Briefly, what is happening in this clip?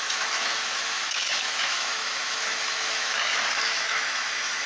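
Excavator's diesel engine running steadily while its bucket and thumb tear into a sheet-metal-clad building, with wood and metal crunching and splintering. Several loud crashes as pieces of wall give way.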